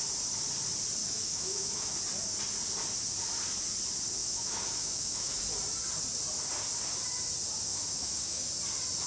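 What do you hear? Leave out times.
Cicadas singing in a steady, high-pitched summer drone, with faint scattered knocks and distant murmur underneath.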